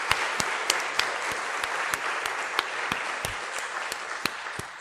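Audience applauding, many hands clapping together, slowly dying away toward the end.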